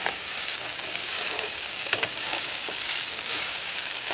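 Cooked rice being stir-fried with chopped vegetables in a wok: steady sizzling, with the spatula clicking and scraping against the pan a few times.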